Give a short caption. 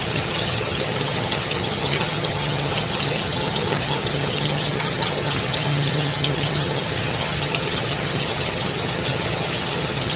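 Stream of rainwater gushing from a spout and splashing onto wet pavement, over steady rain.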